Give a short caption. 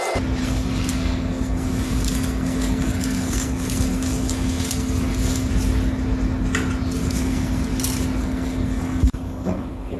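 Scissors cutting through a long strip of pond filter foam: a run of quiet, soft snips with scattered short clicks, over a faint steady hum.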